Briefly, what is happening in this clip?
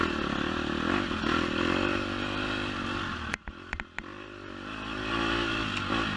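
Dirt bike engine under way on a rough trail, revving up and easing off with the throttle, with the revs chopped sharply several times. Knocks and clatter from the bike over the ground come through at those moments.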